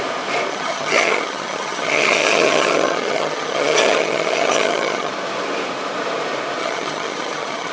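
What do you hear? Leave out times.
Egg and dumpling frying in hot oil in a pan, sizzling steadily.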